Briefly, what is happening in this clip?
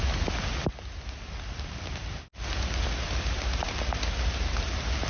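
Steady rain falling on wet leaves and the forest floor, with scattered sharp ticks of close drop hits.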